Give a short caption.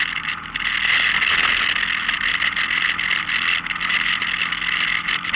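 Off-road vehicle's engine running steadily along a dirt trail, a constant hum under a loud hissing rush.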